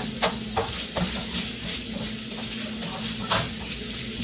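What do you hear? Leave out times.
Diced sausage and vegetables frying in a nonstick wok with a faint sizzle, while a plastic spatula stirs and scrapes them in irregular sharp clicks and taps against the pan. A steady low hum runs underneath.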